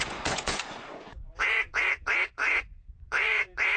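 Shotgun shots fired in quick succession in the first second, then a duck call blown in two series of evenly spaced quacks, four and then five.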